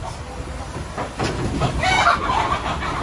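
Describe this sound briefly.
Thermal fogging machine running steadily while it blows insecticide fog.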